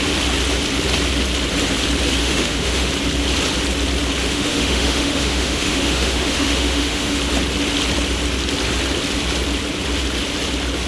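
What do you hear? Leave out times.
Motorboat under way.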